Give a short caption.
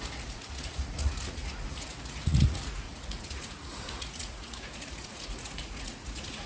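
Outdoor background noise: a steady crackling hiss over a faint low rumble.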